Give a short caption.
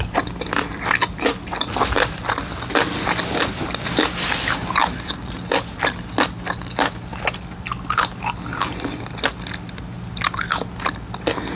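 Close-miked chewing of a mouthful of fish egg sauce: many small wet clicks and light crunches, irregular and close together.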